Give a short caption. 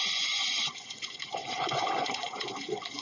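Scuba diver breathing through a regulator underwater.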